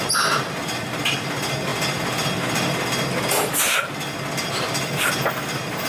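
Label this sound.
weight machine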